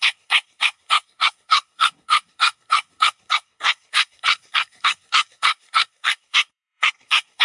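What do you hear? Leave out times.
German Shepherd dog panting.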